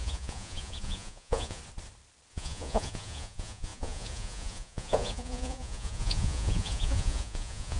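Ducklings peeping in short, high notes while they dabble in water for dried mealworms. Louder, lower clucking calls come from hens a few times, about one, two and a half and four and a half seconds in.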